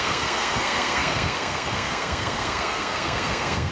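Sea waves washing on a rocky shore, a steady rushing, with wind buffeting the microphone in low rumbles.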